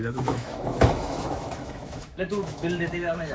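A man's voice making short wordless vocal sounds, with a sharp click about half a second in and a hiss after it.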